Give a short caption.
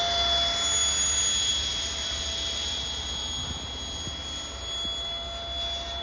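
A 64mm electric ducted fan on a foam-board RC jet whining steadily in flight, its pitch wavering slightly as the model manoeuvres, over a low rumble.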